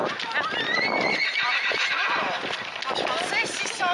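Footfalls of a group of runners on a paved path, an irregular patter of many feet, with voices and one long high call in the first couple of seconds.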